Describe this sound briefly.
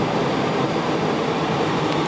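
Steady flight-deck noise inside an Airbus A340-300 on the ground before takeoff: an even rush of air with a constant low hum running underneath.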